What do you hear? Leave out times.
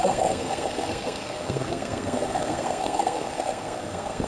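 Muffled underwater gurgling and bubbling noise, dense and irregular, with little above a low, dull band.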